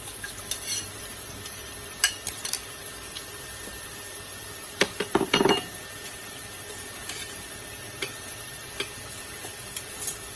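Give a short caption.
Breaded pieces deep-frying in a stainless-steel pot of oil with a steady sizzle, while metal tongs click and clink against the pot and a steel mixing bowl.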